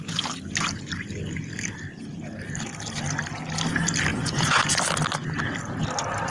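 Acid poured from a plastic bottle into a foil-lined tray, splashing and trickling over a rusty cleaver blade to fill a rust-removal bath. Scattered drip-like ticks come first, and the pour grows fuller and steadier in the second half.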